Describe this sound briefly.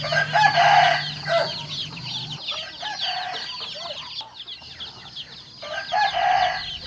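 Village chickens.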